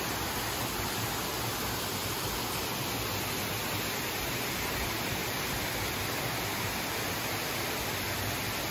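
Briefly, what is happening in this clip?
Water rushing steadily as it cascades down a mountain waterfall over rock ledges.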